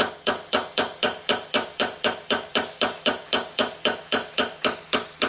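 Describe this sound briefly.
Hammer striking a steel pin punch to drive a centering pin out of a tractor final-drive (drop box) case.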